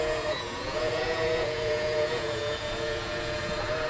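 Electric motors and propellers of a toy RC fighter jet whining steadily in flight, with the pitch dipping briefly about half a second in and again near the end.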